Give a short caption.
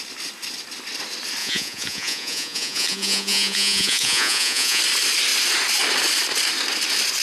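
Crunching and rustling of steps in snow.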